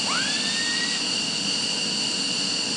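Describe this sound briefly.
F-15E Strike Eagle jet engines running on the ground with a steady high-pitched whine.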